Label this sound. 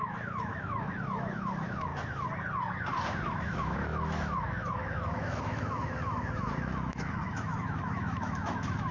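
ambulance siren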